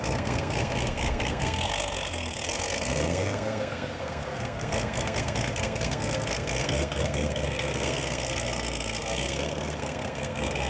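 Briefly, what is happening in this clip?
The 1500 hp race Corvette's engine, running with no catalytic converters, idling loudly as the car creeps off at low speed.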